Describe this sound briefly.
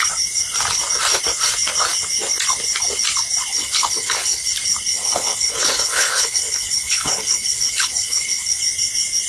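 Close-miked eating sounds from hand-eating curry and rice: wet chewing, lip smacks and small clicks, with a couple of brief hums. A steady high-pitched chorus of crickets chirps throughout.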